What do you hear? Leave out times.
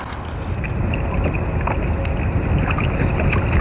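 Small waves lapping and slapping against a kayak's hull on open water, with scattered small splashes.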